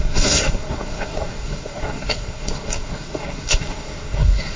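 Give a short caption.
Close-miked eating of cold naengmyeon noodles and grilled meat.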